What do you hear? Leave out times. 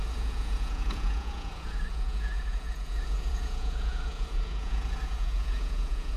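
Go-kart engine heard from on board, revving up and down as the kart accelerates and brakes through the corners over a heavy low rumble. A few short high squeals come through.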